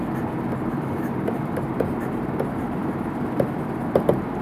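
Stylus tapping and scratching on a tablet screen while handwriting, a scatter of light taps over a steady background hiss, the sharpest taps near the end.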